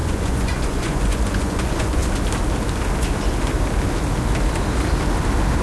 City garden in the rain
Sunday morning in the garden. The rain comes and goes, you can hear different birds, traffic passing and a plane flies over.
Olympus LS-5, internal mics, deadcat
aeroplane, ambience, birds, city, field-recording, garden, plane, rain, traffic